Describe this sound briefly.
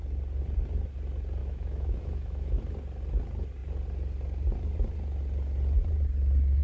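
Sundown Audio subwoofer playing loud, deep bass, its cone moving with very large excursion.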